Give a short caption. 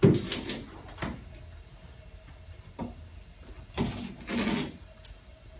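A run of irregular knocks and thumps, about eight, each with a short ringing tail.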